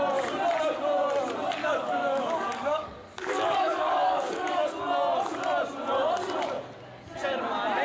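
A group of male voices chanting loudly in unison, in long phrases with a brief break about three seconds in and another about seven seconds in.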